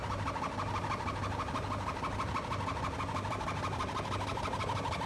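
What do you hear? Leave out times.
Homemade band saw machine running with a steady motor hum.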